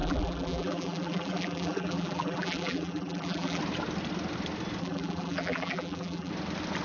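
Small outboard motor running steadily with an even hum. A few sharp knocks come about five seconds in.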